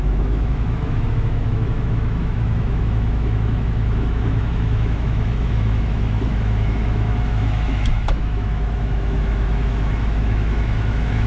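Semi tractor's diesel engine running steadily as the truck creeps along at low speed, heard from inside the cab. Two short clicks come about eight seconds in.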